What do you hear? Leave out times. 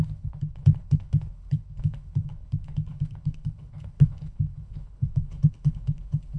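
Stylus tapping and clicking against a tablet screen during handwriting.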